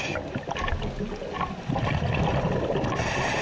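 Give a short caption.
Underwater recording of scuba divers breathing through regulators.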